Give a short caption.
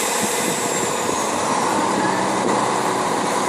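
Greater Anglia Class 170 Turbostar diesel multiple unit idling at the platform with a steady engine hum.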